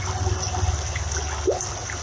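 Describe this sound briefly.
Shallow creek water trickling over a riffle, a steady running sound. A few sharp clicks and knocks from handling the rod and line.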